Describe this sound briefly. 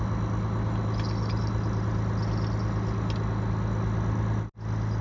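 A motor running steadily, a deep even hum with no change in speed.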